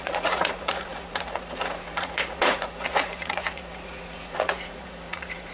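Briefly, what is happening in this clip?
Clear plastic blister packaging clicking and crackling as it is handled.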